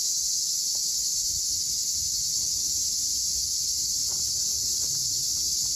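A chorus of insects in the rice field: a steady, high-pitched, unbroken buzz.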